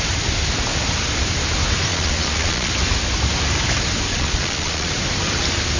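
Shallow stream water running steadily over a riffle, with a low wind rumble on the microphone.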